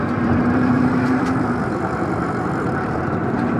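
Steady rolling and wind noise of a Super73 S2 fat-tyre electric bike on the move along concrete pavement, with traffic passing on the road alongside. A faint steady hum comes in for a couple of seconds near the start.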